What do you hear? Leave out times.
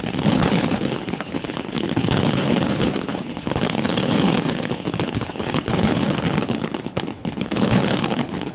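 Professional fireworks display at full intensity: a dense, unbroken run of aerial shell bursts and launches, with no pause.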